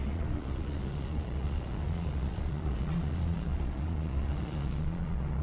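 A motor running: a steady low rumble with a low hum that comes and goes.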